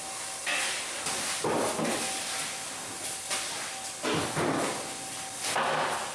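A metal ladle clanking and scraping against a stainless steel stockpot, several irregular strikes with the loudest about five and a half seconds in, over a steady hiss.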